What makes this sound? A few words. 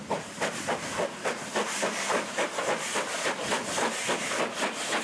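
steam locomotive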